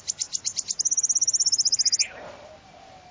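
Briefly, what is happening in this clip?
Wild outdoor chorus.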